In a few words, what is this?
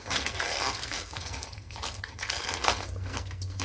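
plastic bag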